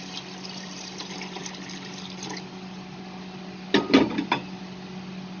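Warm water poured from a glass jug into a steel pot of chicken and potato curry, a steady splashing pour that tails off about three seconds in. A brief louder sound follows about four seconds in.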